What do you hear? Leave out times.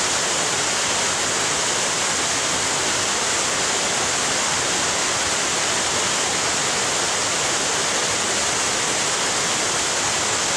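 Waterfall at Florence Falls rushing, a loud, steady roar of falling water that never changes in level.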